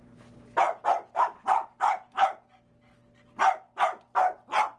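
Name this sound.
dog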